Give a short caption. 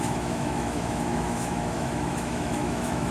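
Steady mechanical hum and hiss of room noise, with faint light taps at irregular intervals as a gloved fist strikes a round pad on a heavy bag in repeated chain punches.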